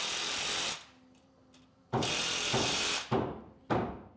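Cordless drill with a socket driving fasteners into the steel garage door track. It runs twice for about a second each, then gives three short blips as the fastener seats.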